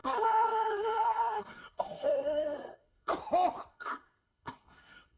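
A man's voice singing two long held notes without words, the second dipping slightly, followed by a few short vocal sounds.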